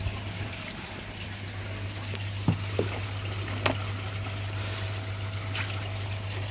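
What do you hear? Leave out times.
Water trickling and splashing into a koi pond, with a steady low hum underneath.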